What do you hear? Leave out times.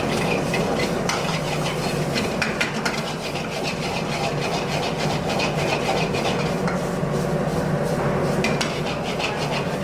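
Metal ladle stirring and tossing meat as it sizzles and fries in a steel pan over a gas flame, with frequent clinks and scrapes of the ladle against the pan over a steady low roar.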